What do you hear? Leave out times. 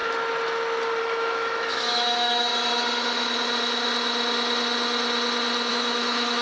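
Metal lathe running, a steady hum of several tones, while the cutting tool turns down the teeth of a change-gear blank, adding a high cutting hiss.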